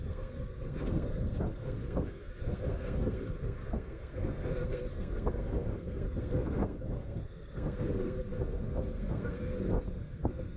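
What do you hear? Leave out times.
Strong wind buffeting the microphone on a small boat in choppy water, a steady deep rumble broken by irregular knocks and slaps.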